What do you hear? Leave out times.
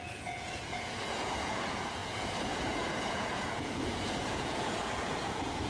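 Level-crossing bell ringing in a steady, even rhythm.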